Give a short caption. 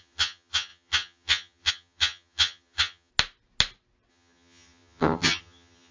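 Wooden mallet tapping a wooden handle down onto the steel tang of a brick jointer, seating it in its epoxy-filled hole.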